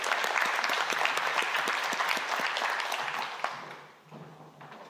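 Audience applauding with dense, even clapping that dies away about three and a half seconds in.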